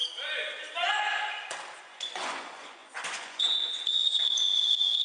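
Futsal ball thuds and players' shouts echoing in a large wooden-floored sports hall, followed about three seconds in by one long, steady, high-pitched whistle blast that lasts a little over two seconds and is the loudest sound.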